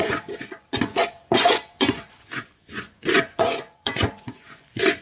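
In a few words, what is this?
spoon and pot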